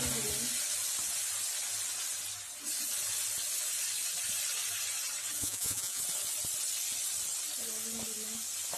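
Hot mustard-style oil sizzling steadily in a steel wok with nigella seeds, then raw potato sticks going in and frying in it.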